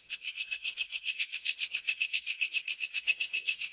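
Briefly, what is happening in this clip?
Walang kecek bush cricket stridulating: a continuous, high-pitched trill of very rapid, evenly spaced pulses at a fast, tight tempo.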